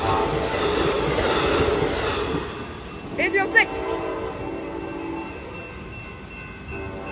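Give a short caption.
Passenger train sounding its horn in several blasts as it approaches and passes a grade crossing.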